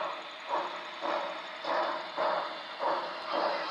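Steam locomotive exhaust chuffing at a slow, even beat: about seven chuffs, a little under two a second.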